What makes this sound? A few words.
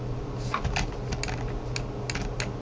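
computer keyboard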